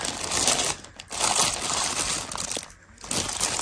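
Clear zip-top plastic bag of loose plastic action figures crinkling as it is handled and squeezed. The rustle comes in three stretches, with short pauses about a second in and near three seconds.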